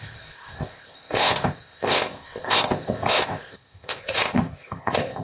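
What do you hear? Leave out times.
Ratchet wrench clicking in quick runs with short pauses while the nut of a rear suspension arm bolt is worked loose.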